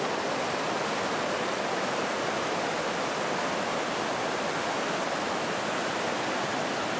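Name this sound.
river rapids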